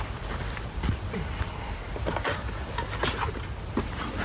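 A handful of faint knocks and clicks, spread a second or so apart, of beekeeping gear being handled: a wooden box and its contents picked up and set down.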